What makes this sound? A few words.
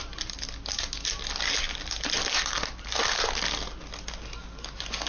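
foil wrapper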